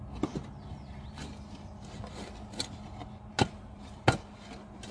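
A steel shovel blade striking hard, stony dry soil while digging: several sharp, irregular knocks, the two loudest about three and a half and four and a quarter seconds in.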